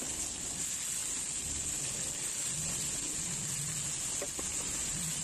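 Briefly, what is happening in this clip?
Raw chicken wings sizzling in hot oil in a wok: a steady frying hiss, kept up as more wings are laid into the pan.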